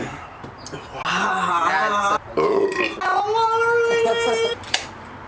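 A man belching after downing a glass of beer: a long, drawn-out burp in the middle, with a sharp click just after the start and another near the end.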